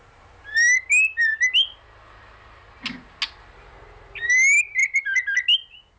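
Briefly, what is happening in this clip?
White-rumped shama calling.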